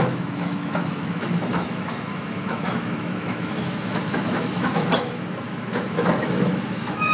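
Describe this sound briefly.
Tracked hydraulic excavator running, its engine and hydraulics steady under a series of sharp metal clanks and knocks.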